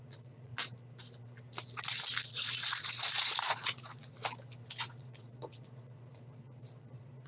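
Foil hockey-card pack wrapper crinkling in the hands for about two seconds, with light clicks of trading cards being shuffled before and after. A faint steady hum runs underneath.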